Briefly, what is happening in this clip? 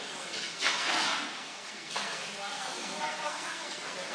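People talking in a restaurant, the words not clear.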